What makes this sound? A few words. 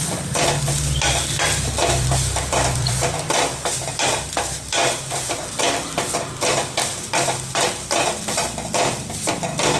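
spatula stirring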